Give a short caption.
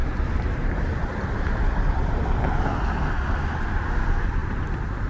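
Road traffic on a wide city street: a steady low rumble of cars.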